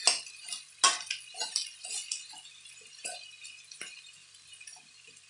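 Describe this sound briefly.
A utensil scraping and clinking against a nonstick wok-style frying pan as fried rice is stirred and tossed.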